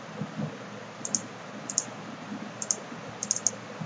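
Computer mouse clicking in four quick groups, each a double or triple tick, as the corners of a new polygon are placed on a map.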